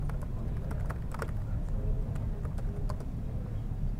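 Typing on a computer keyboard: a faint run of irregular key clicks as a terminal command is entered.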